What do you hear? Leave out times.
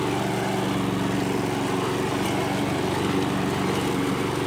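Walk-behind gasoline rotary lawn mower engine running steadily under load while cutting grass.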